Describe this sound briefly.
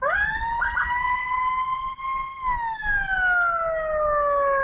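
Ambulance siren on a wail.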